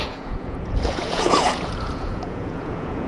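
Water sloshing and splashing around a small boat, with wind on the microphone: a low knock at the very start and a louder splashy rush about half a second in, then a steady low wash.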